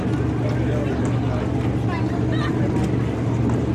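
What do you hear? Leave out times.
Dirt-track sport modified race car's engine idling steadily, a low even drone, with voices talking over it.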